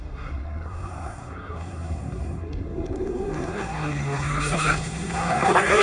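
Pro Boat Miss Geico 17 RC catamaran with a Traxxas 380 brushless motor running at speed on the water, heard faintly from the shore over a steady low rumble.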